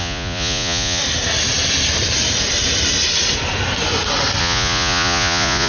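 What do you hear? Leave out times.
Gas cutting torch hissing steadily as it cuts steel and throws sparks.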